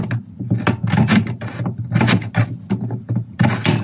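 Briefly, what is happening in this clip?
Santoku knife chopping through peeled Korean radish onto a plastic cutting board.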